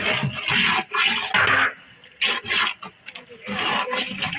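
Metal ladle stirring and scraping through a wet onion-and-tomato masala in a large steel pot, in irregular rasping strokes about half a second long.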